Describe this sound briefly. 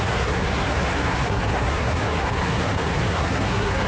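Loud diesel motorboat engine running steadily as the boat moves, a deep low drone under a broad rushing hiss.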